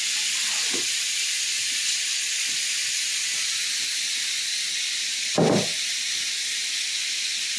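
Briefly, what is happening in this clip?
Steady high hiss of chopped bacon sizzling in a hot skillet.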